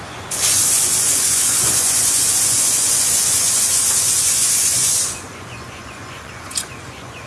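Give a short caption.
Stovetop pressure cooker on a gas burner venting steam through its weight valve.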